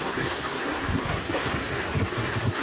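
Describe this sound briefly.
Steady rushing of running water.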